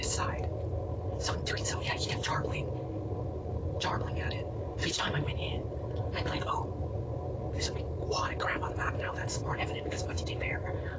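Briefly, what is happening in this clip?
A woman whispering softly close to the microphone, in short scattered bursts, with brief mouth and lip clicks in between.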